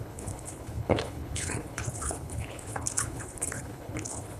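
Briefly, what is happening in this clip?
Close-miked eating of rice and fish curry by hand: continual chewing and lip smacking, with many short wet clicks of the mouth.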